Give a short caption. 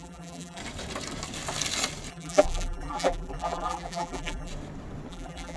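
Packaging of an instant noodle cup being handled and peeled open by hand: crinkling plastic and paper with scattered small clicks, coming in several short bouts.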